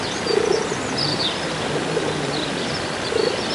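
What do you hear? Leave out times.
Wild birds chirping and trilling, with short, high calls scattered throughout.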